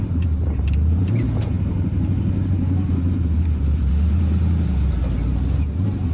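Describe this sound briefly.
Rat rod's engine running at low road speed with a low note, the revs rising and falling several times as it is driven slowly.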